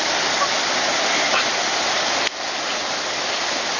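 Steady rushing water, like a waterfall or water inflow feeding the pool, with a brief dip in level about halfway through.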